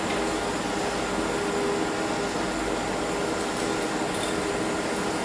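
A propane torch burning steadily, its flame preheating a cast iron exhaust manifold before nickel-rod welding, over a steady machine hum. There are no clicks or knocks.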